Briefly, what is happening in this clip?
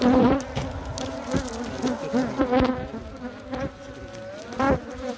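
Honeybees buzzing in flight around their hives: a continuous wavering hum, with a few louder swells of changing pitch as individual bees fly close past.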